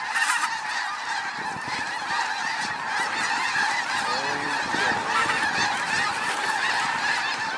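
A huge flock of snow geese calling overhead: a steady din of many overlapping honks.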